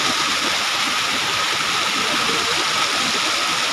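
Steady rush of flowing stream water, with a faint thin steady tone running underneath.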